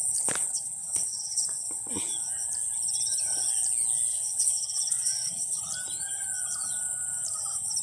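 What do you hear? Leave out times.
Birds calling and chirping.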